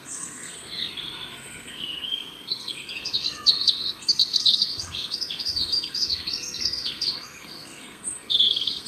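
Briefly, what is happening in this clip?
Small songbirds singing.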